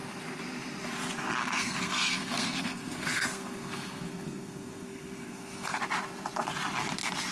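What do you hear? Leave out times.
Paper pages of a photo book being turned and flicked by hand: bursts of paper rustling and fingers sliding over the pages, in several clusters, over a faint steady low hum.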